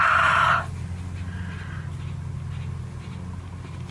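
A single short huff of breath onto a marker-inked rubber stamp to remoisten the ink before stamping, near the start, over a steady low electrical hum.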